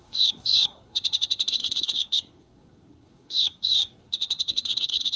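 Plush parrot toy's squeaker sound unit playing a recorded bird call when squeezed: two quick high chirps, then a fast high trill. The same call plays twice.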